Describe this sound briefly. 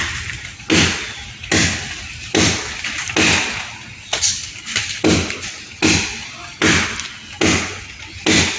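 Hand chopping into a standing tree trunk with a blade.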